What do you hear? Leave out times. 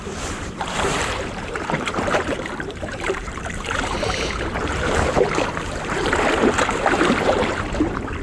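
Small sea waves lapping and sloshing at the shoreline, with a few brief rushes of wind noise on the microphone.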